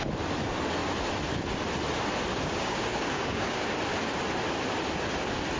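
Heavy ocean surf breaking at high tide: a steady rush of whitewater with wind on the microphone.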